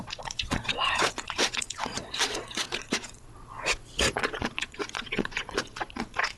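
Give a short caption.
Close-miked chewing and wet mouth sounds of someone eating abalone rice porridge (jeonbok-juk) by the spoonful, biting into slices of abalone.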